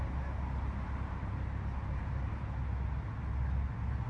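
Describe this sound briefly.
Steady freeway traffic noise, mostly a low rumble.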